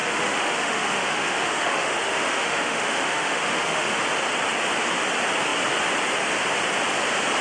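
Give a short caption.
Steady rush of river water running over rocks and small rapids.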